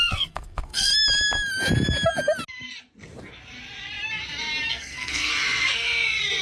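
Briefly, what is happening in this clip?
Cat meme sound clips.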